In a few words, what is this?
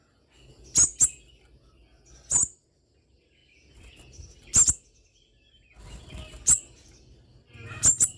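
spiderhunter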